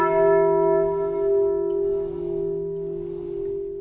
The Saint-Hubert bells, ringed at 12. In first the Angelus, after the midday bell ringed. It's the only place I know where Angelus is ringed on three different bells, it's completely astonishing.
After, the time of the day.
Saint-Hubert, Belgium, 11 October 2010